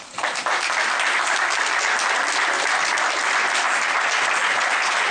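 Audience applauding: a few scattered claps that swell into steady applause about half a second in.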